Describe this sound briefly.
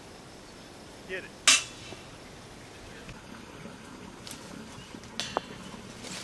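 A flying disc striking a disc golf chain basket.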